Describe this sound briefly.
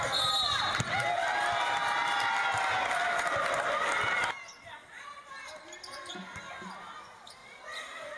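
Basketball game sound in an arena.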